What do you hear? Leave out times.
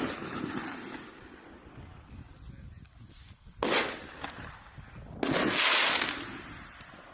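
1.75-inch preloaded 60 g canister shells firing in succession.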